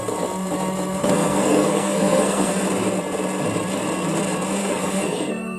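Toy microwave running: a steady whirring hum with a hiss, cutting off about five seconds in.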